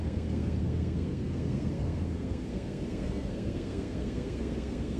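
Steady low rumble of water pouring over a low river dam.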